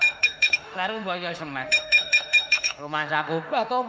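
Keprak, the metal plates hung on the side of the wayang puppet chest, struck in quick runs of ringing metallic clinks: about four near the start and a faster run of about six around the middle. These are the dalang's rhythmic cues that accompany the puppets' movement.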